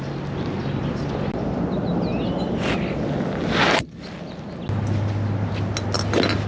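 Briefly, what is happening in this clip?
Golf balls struck off a range mat with a TaylorMade Qi10 7-wood.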